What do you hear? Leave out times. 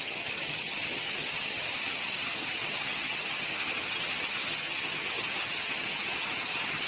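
Steady rush of a broad, many-tiered waterfall cascading over limestone terraces, an even, unbroken roar of water.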